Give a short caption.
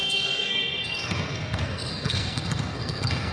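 A basketball bouncing on a hardwood gym floor, with shoes and players moving in a large echoing hall.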